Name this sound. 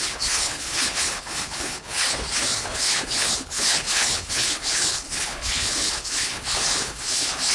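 scrub brush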